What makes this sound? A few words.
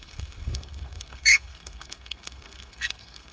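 bird flock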